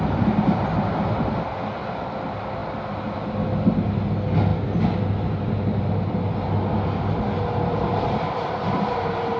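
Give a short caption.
MAX light rail train heard from inside the passenger car while running: a steady rumble of wheels on rail under an electric motor whine.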